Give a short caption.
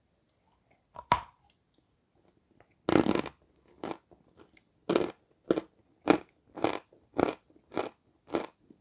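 A slab of Peschanka chalk being bitten and chewed close to the microphone.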